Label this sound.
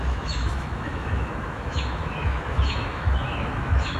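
bird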